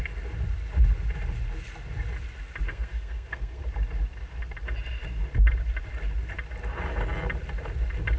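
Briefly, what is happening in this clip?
Wind buffeting the microphone of an action camera mounted low on a Musto Skiff, with water rushing and splashing along the hull as the dinghy sails through a gybe.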